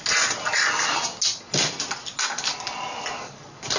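A man chewing crab meat close to the microphone: an irregular run of mouth clicks and smacks, with a couple of louder ones about one and a half seconds in.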